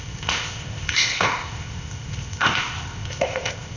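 A few scattered light clicks and taps, about five over four seconds, from plastic water bottles being handled and drunk from.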